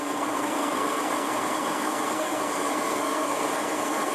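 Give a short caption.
1969 Lucas horizontal boring mill running under power: a steady mechanical whine from its drive and feed gearing, with several steady tones.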